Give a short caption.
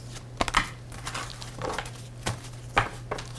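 Tarot cards being gathered up and slid together on a wooden tabletop: a few separate scrapes and light taps, over a steady low hum.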